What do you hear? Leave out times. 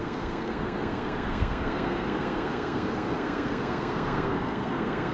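Coastal wind rushing over the microphone, mixed with the steady wash of surf breaking on rocks below.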